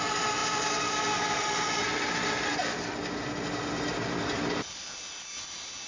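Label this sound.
bandsaw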